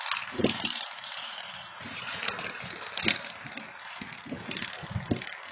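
Road traffic passing as a steady hiss, with wind buffeting the outdoor camera's microphone in irregular low gusts.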